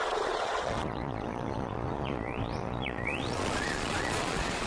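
Soft outdoor nature ambience: a steady hiss of background noise with a few short rising bird calls in the middle.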